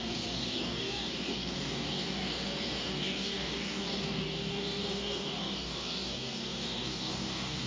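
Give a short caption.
A field of front-wheel-drive dirt-track race cars running hard around the oval, several engines overlapping in one continuous drone.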